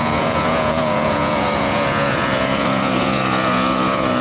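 Small youth quad bike (ATV) engine running steadily as it is ridden on a dirt track, its note shifting slightly about halfway through.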